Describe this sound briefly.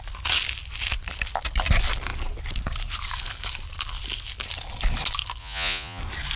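Close-miked mouth sounds of eating: soft chewing of a breaded chicken parmesan sandwich.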